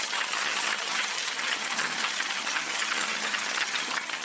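Audience applauding: a dense, steady patter of many hands clapping at the close of a speech.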